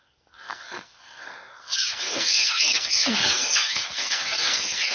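Hands kneading and squeezing damp groundbait into a ball, a close, dry rubbing and rustling that starts about two seconds in, with a few soft knocks.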